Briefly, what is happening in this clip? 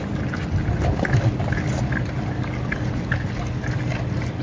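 Javelinas (collared peccaries) crunching and chewing bell peppers: a faint, irregular scatter of small crunches, clicks and smacks, over a steady low hum.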